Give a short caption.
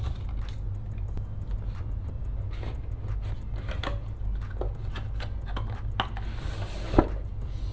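Cardboard packaging being handled and opened: scattered light taps and clicks.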